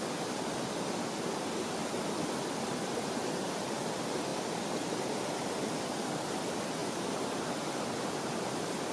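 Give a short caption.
Waterfalls and a cascading mountain stream rushing over boulders: a steady, unbroken wash of water noise, fullest in the low-middle range.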